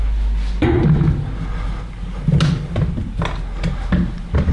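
Handling noise: a few separate knocks and clunks as cordless power tools are moved and picked up on top of a tool chest, with low rumble between them.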